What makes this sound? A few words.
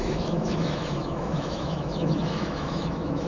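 ambient noise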